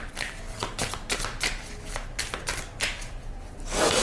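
Tarot deck being shuffled by hand: a quick, uneven run of soft card slaps and flicks, getting denser and louder near the end.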